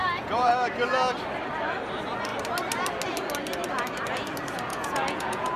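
A spinning prize wheel clicking rapidly as its pegs flick past the pointer, for about three seconds from about halfway through, over crowd chatter and excited voices.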